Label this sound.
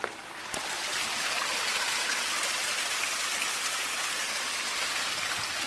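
waterfall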